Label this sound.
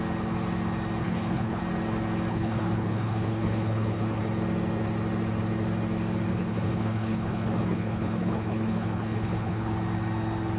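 aircraft engine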